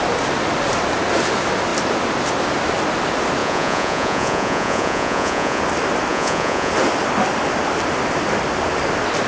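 Steady rushing noise, with faint high ticks about once a second.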